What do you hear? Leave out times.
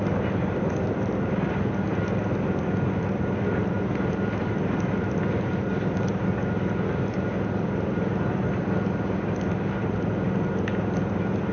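Steady low engine drone with a faint high whine, unchanging throughout.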